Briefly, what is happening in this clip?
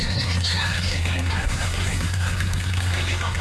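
A motor engine running steadily with a low hum, under people talking.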